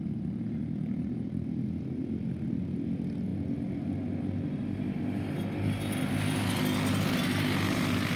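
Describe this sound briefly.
Racing go-kart engines running at speed around the track, a steady drone from the pack.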